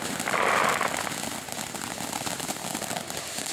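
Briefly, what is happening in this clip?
A ground fountain firework spraying sparks, with sharp cracks and pops scattered throughout.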